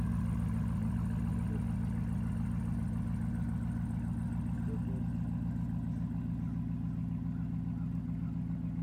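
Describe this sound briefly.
Sixth-generation Chevrolet Camaro SS's V8 running at low, steady revs as the car creeps slowly past at walking pace, with no revving.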